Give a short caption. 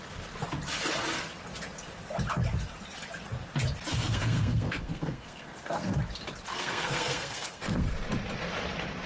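Floodwater being bailed by hand: a pot and jug scooping and pouring water into plastic buckets, with splashing and repeated knocks of the containers against each other.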